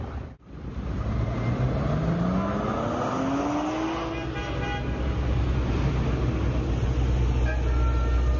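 Classic car engine accelerating, its pitch rising steadily over a few seconds, then a low engine rumble with short horn toots.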